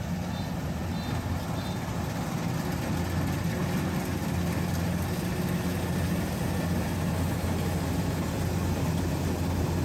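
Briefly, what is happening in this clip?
Kubota DC-93 combine harvester running steadily as it cuts and threshes rice.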